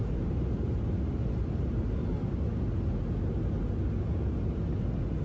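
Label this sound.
vehicle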